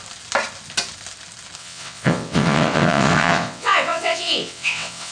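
Fried rice with egg yolk and taro being stir-fried in a wok, sizzling as a spatula scrapes and tosses it. There are a few short sharp scrapes at first, then a longer, louder stretch of scraping and sizzling from about one and a half to three and a half seconds in.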